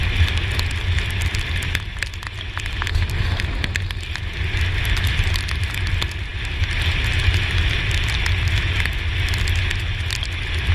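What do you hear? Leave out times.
Rain and road spray crackling against a GoPro Hero4 camera housing while riding a Yamaha T-Max 530 maxi-scooter on a wet road, over a steady hiss and a low rumble.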